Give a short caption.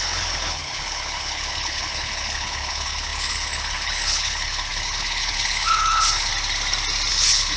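Fire engine's diesel engine running with a steady low rumble that grows louder, and a backup alarm beeping as the truck manoeuvres.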